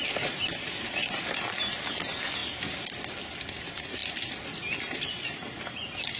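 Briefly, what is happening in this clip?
Caged mink squeaking and chattering in many short high chirps.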